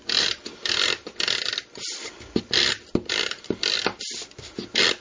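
Tape runner laying adhesive onto a paper card piece in a series of short strokes, roughly two a second.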